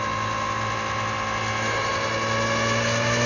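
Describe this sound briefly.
Dodge Ram diesel pickup making a full-load pull on a chassis dyno. The engine is held hard at high rpm with the pitch creeping slowly upward.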